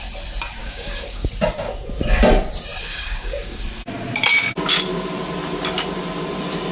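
Stainless-steel skimmer scraping and knocking in a steel bowl as cooked gnocchi are scooped, loudest about two seconds in. Near the end come a few light clinks as the gnocchi drop into a glass with ice.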